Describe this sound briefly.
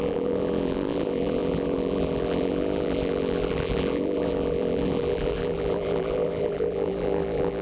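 Dirt bike engine running under constantly changing throttle, its pitch rising and falling as it rides the trail.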